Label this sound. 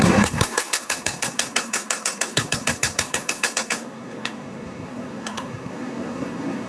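hammer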